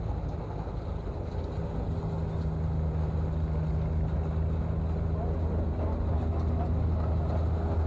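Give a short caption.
Antique corn husker-shredder running steadily under power from a horse-drawn sweep, its cutting cylinder and blower turning with a continuous low hum while it chops and blows out corn stalks.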